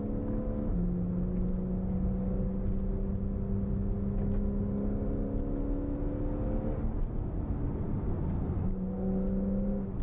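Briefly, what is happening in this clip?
Porsche 911 Carrera S (991) 3.8-litre flat-six engine accelerating through the gears.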